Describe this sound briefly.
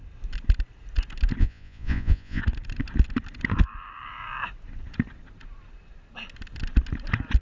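Handling noise on a fishing-rod-mounted camera.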